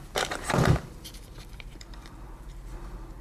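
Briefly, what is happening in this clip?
A rewireable plastic mains plug and a screwdriver being handled.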